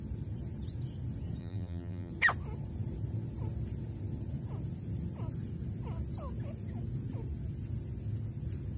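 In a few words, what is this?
francolin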